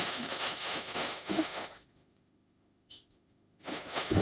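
Plastic bag rustling as a bagged item is pulled from a cardboard box and handled, for about two seconds, then briefly again about four seconds in.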